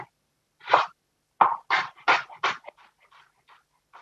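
Kitchen knife chopping onion on a cutting board: a single chop about a second in, then a run of quick chops at about three a second that trails off near the end.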